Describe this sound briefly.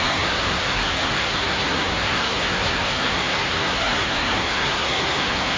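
Steady, even hiss of background noise with no other sound.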